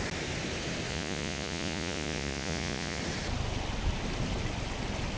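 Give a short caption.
Waterfall rushing as a steady wash of noise.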